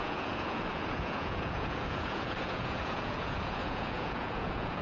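Steady rushing of a fast-flowing mountain river over rocks.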